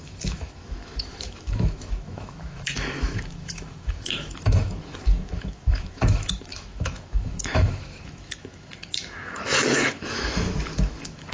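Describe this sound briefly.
Close-miked wet chewing and mouth sounds of a person eating dhido with sisnu nettle soup by hand, with three louder slurps spread through as soup-soaked handfuls go into the mouth.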